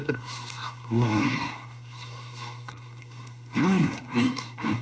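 A man chewing and biting into pizza close to the microphone, with small crunches and mouth clicks. Two short wordless vocal sounds break in, one about a second in and a louder one about four seconds in.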